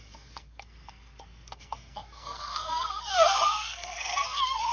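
Zombie snarl in a film: a run of sharp, irregular clicks, then from about halfway a loud, rasping snarl whose pitch wavers, loudest just past the middle. A steady low hum lies under it throughout.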